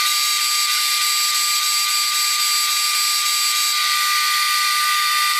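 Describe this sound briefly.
Metal lathe boring an aluminium workpiece: a steady high-pitched machine whine with cutting noise that comes and goes.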